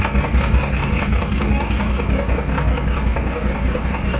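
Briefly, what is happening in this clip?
D12E diesel locomotive engines running with a deep, steady throbbing rumble.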